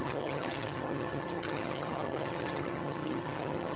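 Wooden paddles dipping and splashing in floodwater as a small boat is paddled along, with scattered knocks against the boat and a steady hum underneath.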